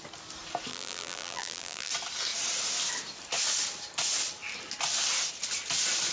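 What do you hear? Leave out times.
Stiff-bristled push broom swept in short strokes over cobblestones and flagstones, the bristles scraping and the broom head knocking on the stones.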